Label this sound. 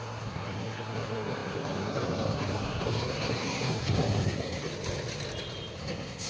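vehicle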